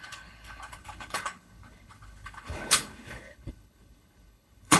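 Rustling and shuffling of a person moving about, with scattered light clicks, then one sharp, loud knock near the end.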